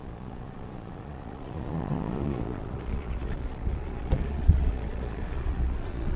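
Wind buffeting an action camera's microphone, a low rumbling noise that grows louder about one and a half seconds in, with a few faint clicks.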